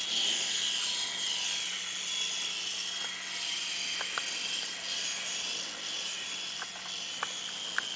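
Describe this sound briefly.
Small electric RC helicopter's motor and rotor whining as it spins up and flies.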